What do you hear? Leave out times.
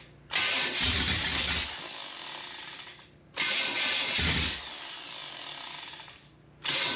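Chevrolet 350 small-block V8 with open exhaust and no mufflers firing in short bursts that die out several times.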